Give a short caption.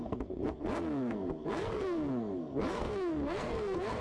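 2023 BMW M1000RR inline-four, fitted with a full titanium exhaust (Akrapovic headers, SC Project slip-on), revved again and again.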